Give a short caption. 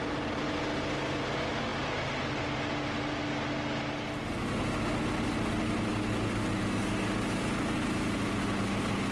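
Diesel engine of a subway snow-thrower work train running steadily with a heavy hum while it clears snow from the tracks.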